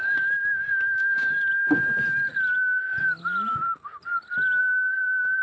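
A high, steady whistle-like tone held for about six seconds with a slight waver, dipping a little in pitch about three seconds in. It breaks off near the end for a short noisy burst, then comes back slightly lower.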